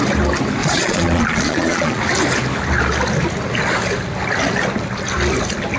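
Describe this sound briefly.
Shallow floodwater sloshing and splashing in irregular strokes, as of someone wading through it.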